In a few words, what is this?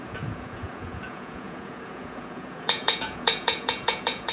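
spoon and pot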